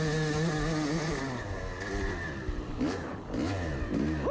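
Yamaha YZ250X's single-cylinder two-stroke dirt bike engine pulling at steady high revs, then, from about two seconds in, revving up and down in a series of short blips as the throttle is rolled on and off, the last blip the loudest.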